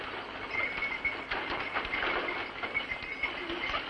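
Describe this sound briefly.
Horse-drawn cart clattering over cobblestones: irregular knocks and rattles from hooves and wheels, with a faint steady high tone behind.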